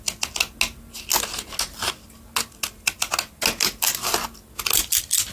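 Cheap children's decorative-edge craft scissors cutting through a printed paper piece: a string of short, crisp snips that come in irregular stops and starts, some in quick runs.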